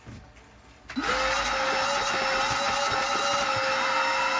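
Vacuum cleaner switched on about a second in, its motor spinning up quickly and then running as a steady whine over a rush of air, used to vacuum dust out of an open crypto-mining rig.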